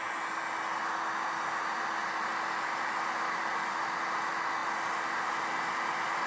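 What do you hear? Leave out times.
Electric heat gun blowing hot air.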